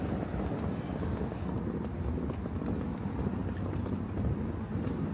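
Wheeled suitcases rolling over paving slabs, a continuous rattle.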